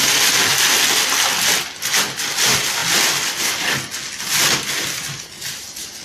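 Plastic bag rustling and crinkling as it is wrapped and tied closed by hand, steady at first, then in short separate bursts as it grows fainter.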